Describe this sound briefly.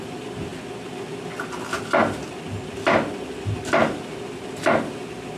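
Chef's knife striking a cutting board as it slices bell pepper into strips.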